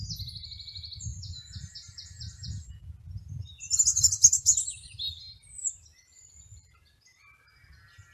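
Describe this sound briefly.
Small birds singing, a scatter of high chirps and short trills.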